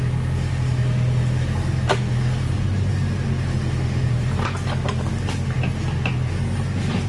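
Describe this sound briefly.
Backhoe's diesel engine running steadily while its bucket works through woody brush.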